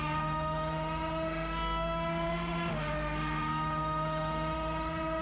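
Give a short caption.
Chevrolet STC2000 touring car's engine at racing speed, heard from inside the cockpit.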